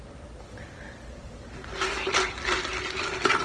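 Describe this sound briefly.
McDonald's food packaging being handled.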